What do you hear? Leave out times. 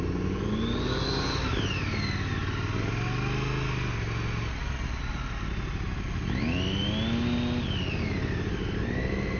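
Triumph motorcycle engines running under way, a steady, loud drone.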